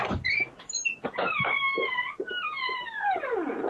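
Drawn-out animal calls: a few short high chirps, then a pitched call that holds steady for about a second, then a longer one that glides steadily down in pitch.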